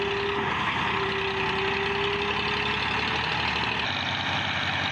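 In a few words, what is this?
tractor engine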